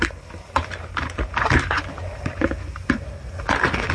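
Scattered light clicks and taps from handling a thin metal craft sheet while small pieces are worked out of it.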